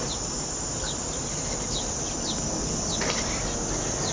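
A steady high-pitched drone of insects, with a bird giving short falling chirps about every half second.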